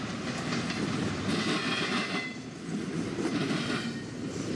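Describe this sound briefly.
Double-stack intermodal freight train's well cars rolling past close by, the steel wheels clattering over the rail joints in a steady run of clicks that rises and falls as each car goes by.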